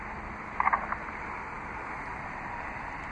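Steady outdoor background noise with no distinct source, and a brief faint chirp about a second in.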